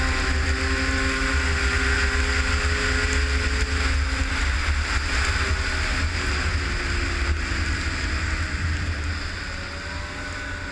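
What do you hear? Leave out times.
Arctic Cat ZR 500 snowmobile's two-stroke engine running steadily under way.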